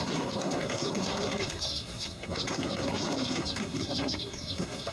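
Grizzly G0704 mill head being cranked down its column by hand: a run of rapid, light mechanical clicking from the crank and its gearing, with a short lull about two seconds in.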